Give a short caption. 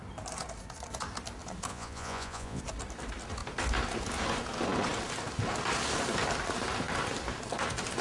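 Typing on a laptop keyboard.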